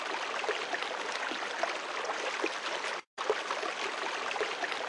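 Small waterfall running over rocks into a pool: a steady rush of water that cuts out for an instant about three seconds in.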